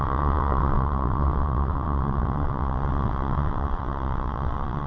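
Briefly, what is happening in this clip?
Car driving noise: low engine and tyre rumble while stopped in traffic, growing louder as the car pulls away and drives on.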